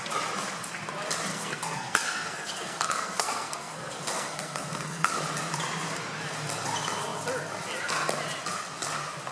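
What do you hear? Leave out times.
Pickleball paddles hitting plastic balls: many sharp pops scattered throughout, from several courts at once, over a steady babble of crowd and player voices in a large hall.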